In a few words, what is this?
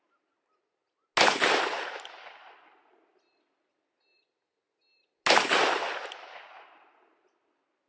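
revolver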